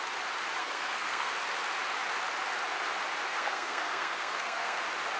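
A large stadium crowd applauding, a dense, steady wash of clapping.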